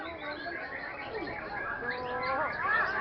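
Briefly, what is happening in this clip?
Many caged songbirds singing at once.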